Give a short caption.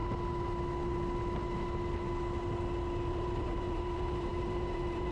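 A UH-60 Black Hawk helicopter's twin turboshaft engines and rotors in steady flight, heard from inside the cabin by the open side door. There is a deep, constant rumble and a rush of wind, with an unchanging high whine over them.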